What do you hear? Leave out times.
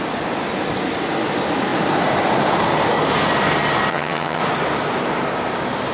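A bull elk bugling during the rut.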